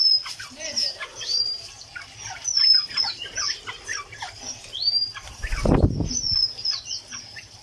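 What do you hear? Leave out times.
Small parrots chirping and calling in an aviary: steady twittering.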